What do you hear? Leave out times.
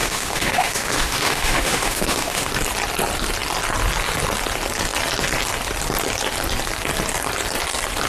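Steady rain.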